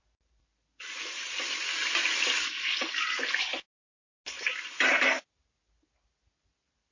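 Chicken curry for biryani sizzling in a metal pot as it is stirred with a wooden spoon, in two stretches about half a second apart; the second ends in a brief louder burst.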